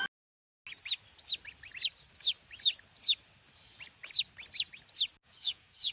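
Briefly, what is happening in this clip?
A chicken chick peeping.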